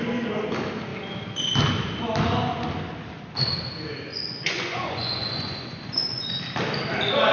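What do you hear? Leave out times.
Basketball game sounds in a large, echoing gym: a basketball bouncing on the hardwood floor, sneakers squeaking in short high chirps, and players' voices calling out.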